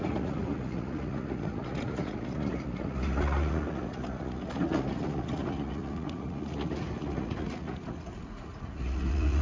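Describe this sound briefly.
1997 Dresser TD12-CXP crawler dozer's Cummins 5.9 inline-six diesel running under load as the machine works uphill.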